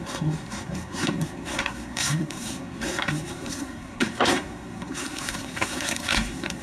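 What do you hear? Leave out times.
A long kitchen knife cutting through a ripe jackfruit: a run of short scraping, crunching strokes through the rind and fibrous core.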